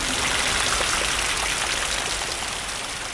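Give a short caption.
Rain falling, a steady hiss of drops that fades out slowly.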